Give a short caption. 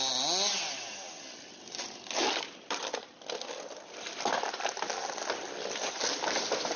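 Two-stroke chainsaw revving up and cutting into a dead ash trunk at full speed, its note dipping briefly a few times under load.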